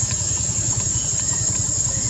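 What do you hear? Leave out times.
A low engine running steadily at idle, a fast even pulsing drone, with a steady high-pitched insect drone over it and faint scattered clicks.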